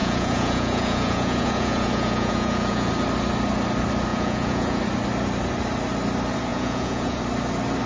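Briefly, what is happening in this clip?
Wood-Mizer portable bandsaw sawmill.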